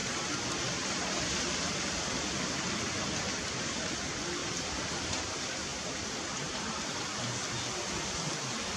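Strong blizzard wind blowing steadily through conifers and bare trees, a constant rushing noise with no letup.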